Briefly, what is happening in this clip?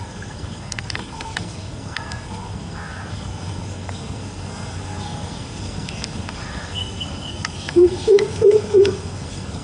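Greater coucal calling.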